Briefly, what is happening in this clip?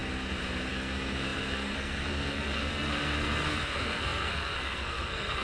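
A running vehicle engine under a steady rushing noise of wind or travel.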